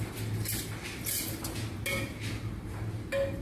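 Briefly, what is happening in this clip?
Steel spoon clinking and scraping against a steel bowl and a steel mixer jar as soaked rice and urad dal are scooped across, with half a dozen short ringing clinks.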